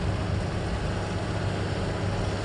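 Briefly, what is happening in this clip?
John Deere 6920 tractor's six-cylinder diesel engine running steadily under load while pulling a power harrow through the soil.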